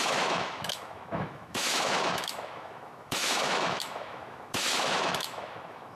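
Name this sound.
revolver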